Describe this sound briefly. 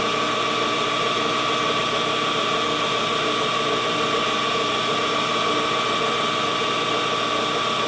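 Metal lathe running steadily while a carbide insert turns a tapered point on a spinning steel bar, a constant whine over the cutting noise.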